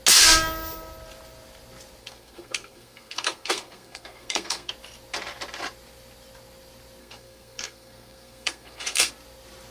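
A single shot from a .357 big bore unregulated PCP air rifle about a third of a second in, with a ringing tail. Then the clicks and clatter of the breech being worked and reloaded, ending in one sharp clack near the end.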